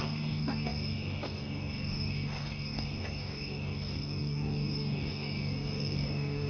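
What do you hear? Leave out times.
Night chorus of crickets and other insects, a steady high-pitched drone. A low steady hum lies underneath, and scattered light clicks and knocks come as the plane is handled.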